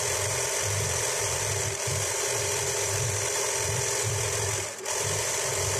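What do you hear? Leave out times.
Sewing machine running at a steady speed for free-motion embroidery, the needle stitching with a fast, regular beat as gold thread fills in a leaf motif on hooped fabric. The sound cuts out briefly a few times.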